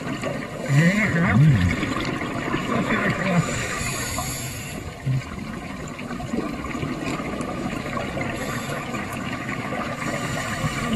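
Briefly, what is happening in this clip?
Scuba diver's breathing heard underwater through a camera housing.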